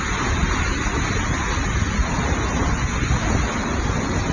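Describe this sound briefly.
Hurricane winds blowing hard and buffeting the microphone, with heavy rain and churning floodwater, in a steady rush of noise with gusty low rumbling.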